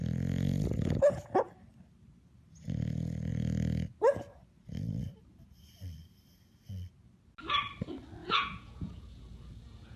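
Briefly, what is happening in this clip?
English bulldog snoring in its sleep.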